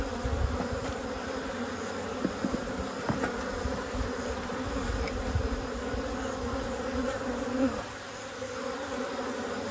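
A cluster of honey bees buzzing in a steady, even hum, with a few faint knocks.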